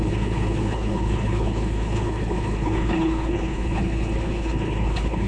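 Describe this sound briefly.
Diesel engine of a JCB 3DX backhoe loader running steadily while its backhoe bucket digs into soil.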